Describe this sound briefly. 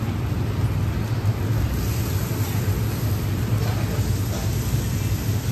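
Food sizzling on a flat steel teppanyaki griddle while two metal spatulas scrape and chop through it. Frequent sharp clicks of spatula on steel sound over a steady low hum.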